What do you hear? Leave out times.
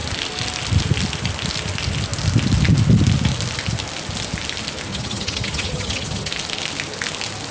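Steady rain falling on a wet cobblestone street: a dense, even patter of many small drops.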